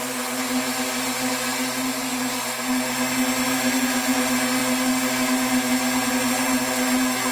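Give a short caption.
Octocopter's eight electric motors and propellers humming steadily, heard close up from the onboard camera, with one strong steady pitch.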